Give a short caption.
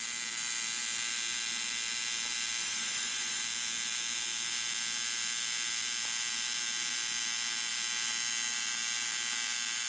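AC TIG welding arc buzzing steadily as a crack in an aluminium engine crankcase is welded.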